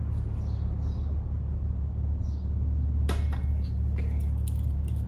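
Light metal clicks and taps as a cylinder head and its hardware are handled on an air-cooled VW engine, with one sharp click about three seconds in, over a steady low hum.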